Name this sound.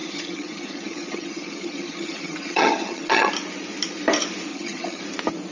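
spatula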